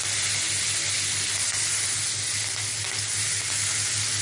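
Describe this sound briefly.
Green chillies sizzling in hot, foaming fat in a nonstick frying pan.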